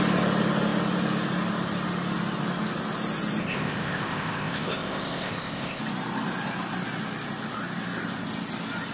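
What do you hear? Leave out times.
A motor vehicle passes.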